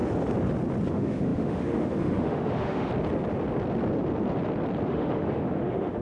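Steady rushing of wind on the microphone together with skis sliding over packed snow, heard by a skier moving downhill.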